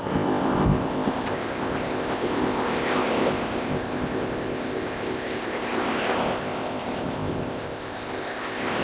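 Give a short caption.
Sea waves breaking on the shore.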